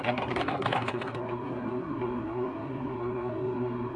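Fast typing on a computer keyboard: a quick run of key clicks for about a second and a half, then it stops, leaving a steady hum underneath.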